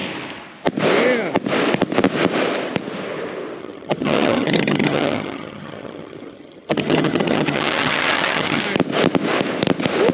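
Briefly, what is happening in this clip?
Jekyll and Hyde 320-shot compound firework cake firing a rapid run of shots, tube after tube thumping off with crackling breaks overhead.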